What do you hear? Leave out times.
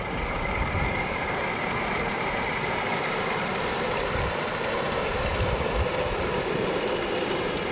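Miniature ride-on passenger train running past over the crossing.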